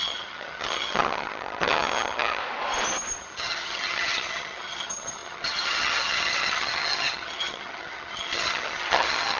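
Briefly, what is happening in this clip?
Band saw running and cutting through frozen fish, with a steady mechanical noise and a high squeal that comes and goes.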